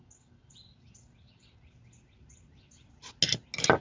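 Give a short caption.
Near quiet with a few faint bird chirps.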